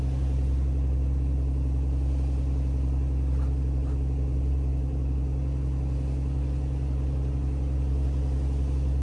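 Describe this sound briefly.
A boat's engine running steadily under way, an even, loud low drone with no change in speed.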